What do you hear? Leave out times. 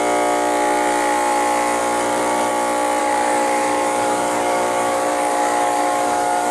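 Homemade shaker table running, vibrating a wooden mold filled with a thick cement and grog mixture so that it flows and levels.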